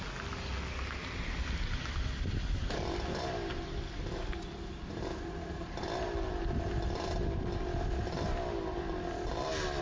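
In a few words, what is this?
motorcycle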